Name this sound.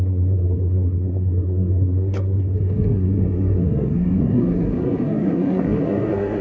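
drag racing cars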